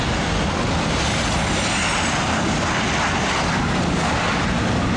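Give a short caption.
Jet airliner on low final approach, a Super Air Jet Airbus A320-family jet: a loud engine roar that builds and passes over.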